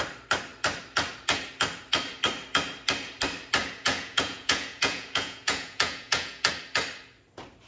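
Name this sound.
hammer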